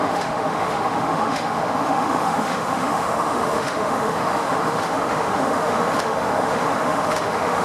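A single-cylinder steam engine and its flat-belt drive running a sawmill, with no log being cut: a steady mechanical hum with constant tones and short clicks about once a second at irregular spacing.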